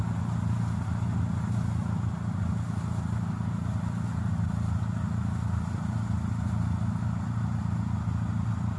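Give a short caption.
Tractor engine running at a steady speed while driving a front-mounted snow blower, an even, unchanging low drone.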